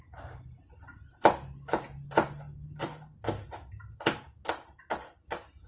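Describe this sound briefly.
Kitchen knife chopping vegetables on a plastic cutting board.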